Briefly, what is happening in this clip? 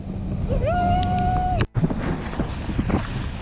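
Wind buffeting the microphone over boat-engine and water noise.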